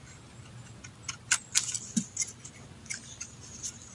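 Small knife blade scraping dirt and pine needles off a freshly picked mushroom's stem: a run of faint scratchy clicks from about a second in until near the end.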